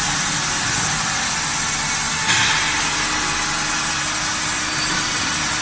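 Steady rumble and hiss of road traffic, with one sudden loud impact about two seconds in: a car collision.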